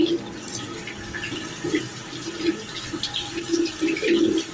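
Small wet handling sounds: irregular soft clicks and rustles, with short muffled low sounds in between.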